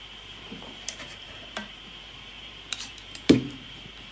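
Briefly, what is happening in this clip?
Light clicks and knocks from a metal-cased power supply unit being handled.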